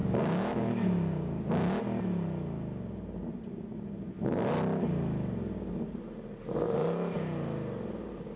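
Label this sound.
car engine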